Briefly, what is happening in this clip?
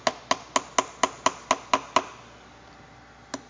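A chisel struck with a hammer to bend back the lock washer tabs on a motorcycle clutch nut.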